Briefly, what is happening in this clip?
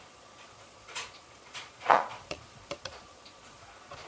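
Scattered sharp clicks and knocks over a low steady background.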